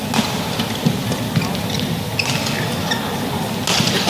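Badminton rally heard faintly: a few sharp racket strikes on the shuttlecock, the loudest about four seconds in as a player jumps to smash, with light squeaks from shoes on the court.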